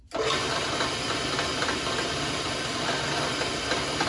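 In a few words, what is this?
drill press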